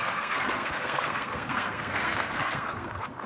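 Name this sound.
wind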